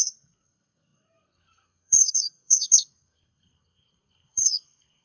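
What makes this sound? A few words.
white-eye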